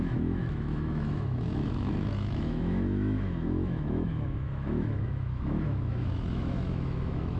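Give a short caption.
Quad bike (ATV) engine running under way on a rough dirt trail.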